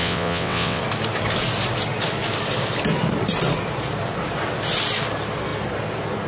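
Kitchenware clinking: a few sharp knocks of dishes or metal utensils about halfway through, with light rustling and handling noise around them.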